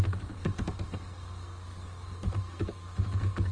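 Typing on a computer keyboard: faint, irregular key clicks, with a brief lull midway, over a steady low hum.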